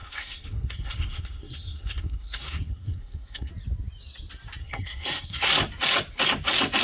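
Cordless drill driver running in short bursts as it drives screws into cement board: five quick bursts about five and a half to seven seconds in, with clicks and knocks between.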